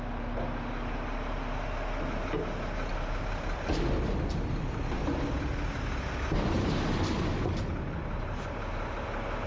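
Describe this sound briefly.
Mack front-load garbage truck running, its hydraulic forks working a steel dumpster.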